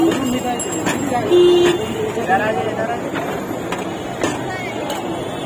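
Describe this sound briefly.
Busy street ambience around a food stall.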